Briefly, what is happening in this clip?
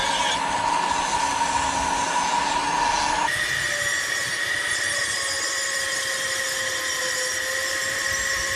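Foredom flex-shaft rotary tool spinning a small sanding drum against a wooden fish carving: a steady high motor whine with the hiss of sanding.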